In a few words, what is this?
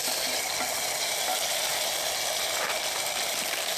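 frying food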